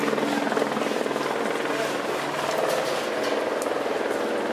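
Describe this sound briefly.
Helicopter flying nearby, a steady drone under a wash of outdoor noise, with scattered sharp ticks throughout.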